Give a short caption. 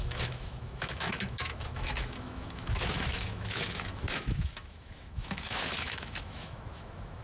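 Plastic Holmes box fan being struck and breaking: a long string of sharp, irregular cracks and knocks, a few of them with a longer crunching tail.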